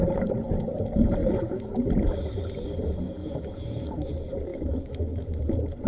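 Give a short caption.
Underwater sound picked up by an action camera in a waterproof housing: a muffled, low, fluttering rumble of water against the housing, with scattered faint clicks and crackles.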